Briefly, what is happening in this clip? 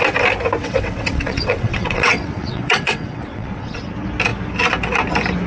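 Steel wire rod being bent into column stirrups on a homemade slotted angle-iron bender: repeated sharp metallic clicks and knocks with short scrapes as the rod is levered and shifted in the slots.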